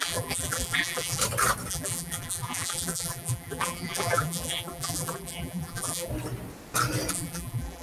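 Typing on laptop keyboards: quick, irregular key clicks from two people, over a steady low hum.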